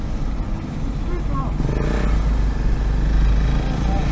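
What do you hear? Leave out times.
Car engine and tyre noise heard from inside the cabin while driving slowly.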